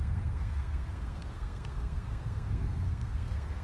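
Low, uneven background rumble with a couple of faint ticks.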